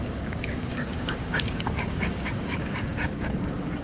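Toy poodle puppy making short, quick sounds, several a second, while playing with a ball. A steady low rumble sits underneath.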